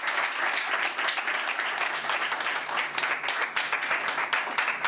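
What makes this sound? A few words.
audience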